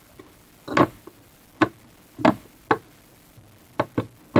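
About seven short, irregular taps from hands pressing and patting Play-Doh flat on a wooden tabletop.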